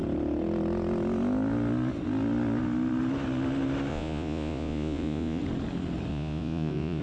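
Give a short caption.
Yamaha YFZ450R quad's single-cylinder four-stroke engine under hard riding, its revs rising and falling as the throttle is opened and shut.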